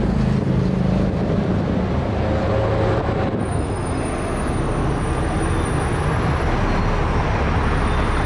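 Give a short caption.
Steady, loud road noise from a moving open-top sightseeing bus: its engine running and the surrounding city traffic, heard from the open upper deck.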